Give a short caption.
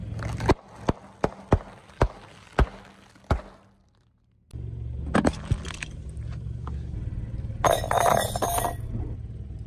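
Objects crushed one after another under a car tyre: a run of high squeaks falling in pitch early on, a loud crunch.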